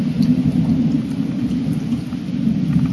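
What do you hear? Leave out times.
Thunder rumbling with rain falling.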